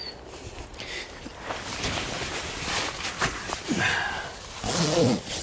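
Rustling and scuffing of a pop-up hide's fabric and of feet on grass as a person pulls off shoes and climbs in through the door, in irregular crinkles and knocks. A bird whistles briefly at the very start.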